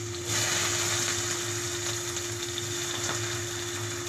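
Sliced onions hitting hot oil in a stainless steel pan: a sudden loud sizzle about half a second in that settles into steady frying.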